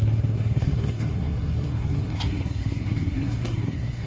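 Antique Fuller and Johnson 9 HP Model K stationary gas engine running with a steady low rumble that slowly fades as it recedes.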